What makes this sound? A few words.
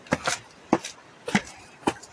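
footsteps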